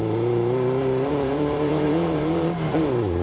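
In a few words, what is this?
car engine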